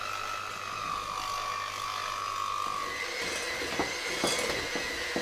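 Electric hand mixer running, its beaters whisking sponge cake batter in a ceramic mixing bowl as melted butter is poured in. The motor's whine shifts to a higher pitch about three seconds in, and a few clicks come near the end.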